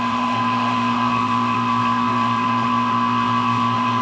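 Milling machine spindle running steadily as a number 41 drill bit bores out the old tritium vial hole in a steel night sight, deepening it so a new 1.5 mm vial will sit flush. The sound is an even hum with a steady whine above it.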